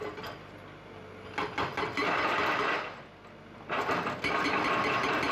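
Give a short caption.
Excavator-mounted hydraulic rock breaker hammering rock in runs of rapid blows: a few scattered hits.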